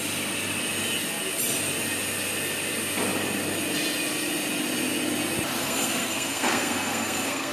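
CNC lathe running while turning a steel shaft: a fast pulsing for the first moment, then steady machine running noise. The sound cuts out briefly near the end.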